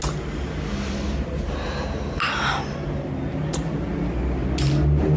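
Four sharp clicks close to the microphone, spread over a few seconds; the loudest, about halfway through, is followed by a short breathy rush, and a brief low hum comes near the end.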